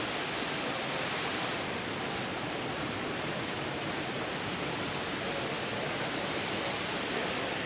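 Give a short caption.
Rain Oculus indoor waterfall: a thick column of water falling two storeys from an acrylic bowl and splashing into the pool below, a steady rushing sound.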